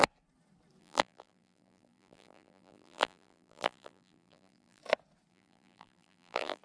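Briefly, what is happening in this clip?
Kitchen knife chopping onion on a plastic cutting board: about a dozen sharp, crunchy strikes at an uneven pace.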